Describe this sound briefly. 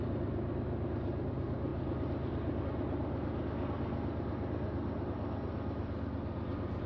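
Diesel freight locomotives working hard up a steep grade: a steady, deep engine drone that slowly fades.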